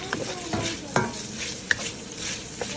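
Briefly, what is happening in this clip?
Chopped bacon sizzling in a steel wok, stirred with a metal utensil that clicks and scrapes against the pan many times.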